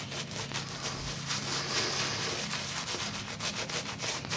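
Zenith shaving brush swirling and whipping shaving soap into lather in a bowl: a continuous wet rubbing and swishing made of many quick irregular strokes.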